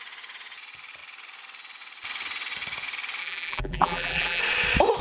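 Power drill with a fork clamped in its chuck, whirring steadily as it beats brownie batter in a stainless steel bowl. It steps up in level about two-thirds of the way in and gets louder again near the end.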